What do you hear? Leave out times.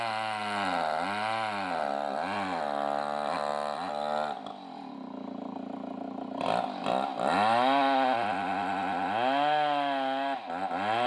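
Two-stroke chainsaw cutting into large timber logs to trim them; the engine revs up and sags back again and again, with a few abrupt breaks.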